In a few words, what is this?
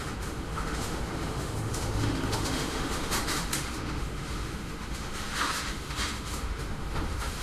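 book pages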